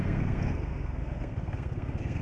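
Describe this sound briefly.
Bus engine running while driving, heard from inside the vehicle.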